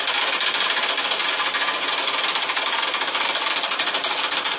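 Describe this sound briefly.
Diesel engine of a heavily loaded log truck running under load.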